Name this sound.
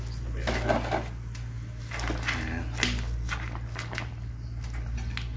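spoon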